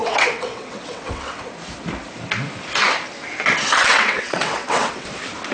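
Irregular scuffing, rustling and light knocking, like handling noise, with the loudest cluster about three and a half seconds in.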